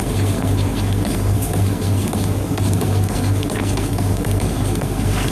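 A stylus writing on a tablet screen, heard faintly as irregular small taps and scratches over a low steady electrical hum.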